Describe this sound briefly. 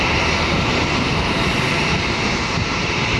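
Embraer KC-390's twin IAE V2500 turbofan engines running at low taxi power as the aircraft lines up on the runway: a steady whine with several held tones over a broad rushing noise.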